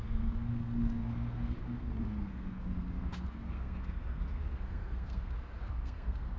Ascolto il tuo cuore, città. I listen to your heart, city. Chapter CXXXIII - Almost sunset at Valentino park in the time of COVID19: soundwalk
"Almost sunset at Valentino park in the time of COVID19": soundwalk
Chapter CXXXIII of Ascolto il tuo cuore, città. I listen to your heart, city
Saturday, September 26th 2020. San Salvario district Turin, to Valentino, walking in the Valentino Park, Turin, five months and fifteen days after the first soundwalk (March 10th) during the night of closure by the law of all the public places due to the epidemic of COVID19.
Start at 6:00 p.m. end at 7:00 p.m. duration of recording 01:00:15. Local sunset time 07:17 p.m.
The entire path is associated with a synchronized GPS track recorded in the (kmz, kml, gpx) files downloadable here: